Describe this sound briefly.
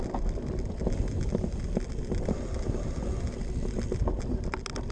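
Cyclocross bike ridden hard over bumpy grass and dirt, with a low rumble of tyres on rough ground and the frame and handlebars rattling and clacking at each bump.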